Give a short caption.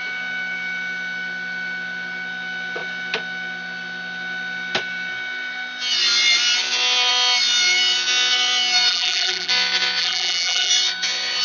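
Six-inch jointer running, its cutterhead planing a long rough-cut larch timber in two passes.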